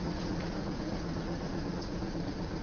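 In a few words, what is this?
ambience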